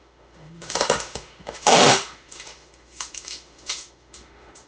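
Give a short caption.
Packing tape being torn off a cardboard box.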